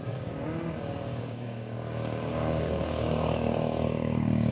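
A motor vehicle's engine running steadily, growing louder from about two seconds in as it draws near.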